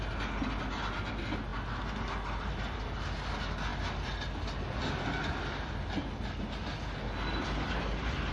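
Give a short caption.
Norfolk Southern freight train's loaded steel-coil cars rolling past, their steel wheels running on the rails with a steady rumble and a stream of clicks and clatter.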